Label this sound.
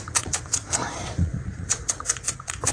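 clicks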